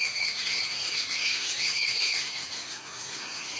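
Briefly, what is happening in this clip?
Jungle babblers chattering: quick, repeated calls over a steady hiss of background noise.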